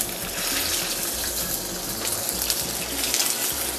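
Chicken legs sizzling skin side down in duck fat in a hot cast iron pan: a steady sizzle with scattered fine crackles.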